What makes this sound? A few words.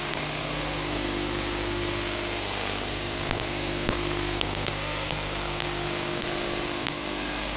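electrical hum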